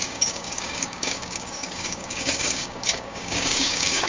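A pile of costume jewelry (metal chains, beads and bangles) clinking and jangling in irregular bursts as a hand sifts through it.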